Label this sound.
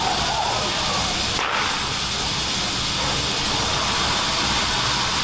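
steam locomotive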